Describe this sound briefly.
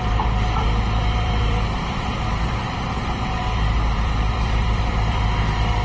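Diesel engine of a JCB tracked excavator running under load as it digs and swings, its low rumble swelling and easing, with tipper trucks running nearby.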